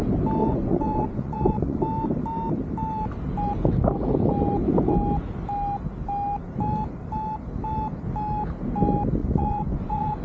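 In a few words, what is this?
variometer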